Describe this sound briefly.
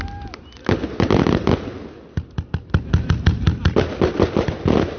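Fireworks display.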